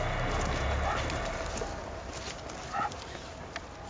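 Footsteps of several people walking on a dirt woodland path, heard as scattered short knocks. There is a low rumble in the first two seconds and a brief pitched sound about three seconds in.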